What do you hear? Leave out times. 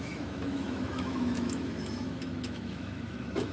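A few sharp metallic clicks and knocks as a cast metal cylinder blank is fitted by hand into a lathe's four-jaw chuck, over a steady low background hum.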